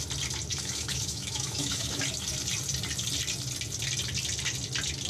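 Chicken pakoras sizzling in hot oil in a wok: a steady frying hiss dotted with many small pops and crackles, as the fried pieces are lifted out.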